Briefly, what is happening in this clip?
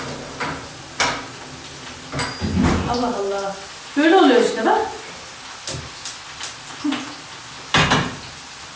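Green peppers frying in a pan with a steady sizzle.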